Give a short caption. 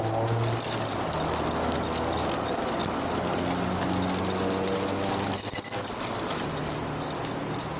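Persian kittens playing with cat toys: a scatter of small taps, ticks and clicks from paws and toys.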